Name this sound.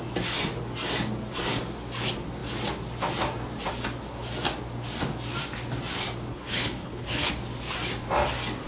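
paintbrush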